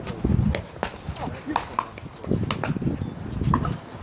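Pickleball rally: sharp pops of paddles striking the hard plastic ball, about five hits at uneven spacing, some with a short ring.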